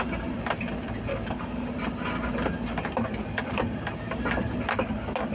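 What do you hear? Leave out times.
Vehicle engine running steadily at low revs, heard from inside the cab while crawling up a steep, rutted dirt track. Frequent short knocks and rattles come from the vehicle jolting over the ruts.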